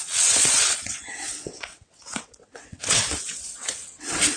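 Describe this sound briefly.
Notebook paper rustling as pages are turned and handled, in several noisy bursts with a few sharp clicks between them.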